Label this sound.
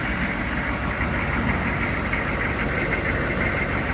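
truck engine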